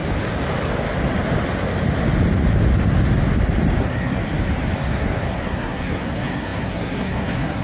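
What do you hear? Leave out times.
Surf breaking and washing on a beach, a steady rush of waves, with wind buffeting the microphone in gusts.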